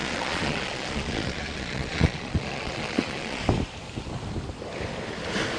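Sailing yacht under sail at sea: wind and water rushing past the hull, with wind buffeting the microphone. A few brief knocks sound around the middle.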